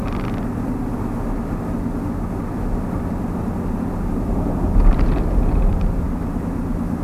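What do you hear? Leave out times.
Engine and road noise heard from inside a truck's cab while it drives.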